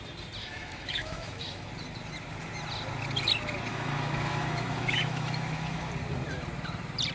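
Budgerigars in an aviary giving scattered short, high chirps, about one every second or so, over a steady low hum that grows louder in the middle.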